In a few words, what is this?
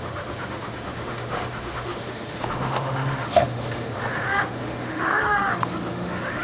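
puppy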